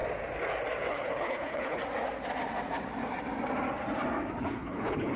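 An aircraft flying past during an air display, its engine noise a loud, steady rush.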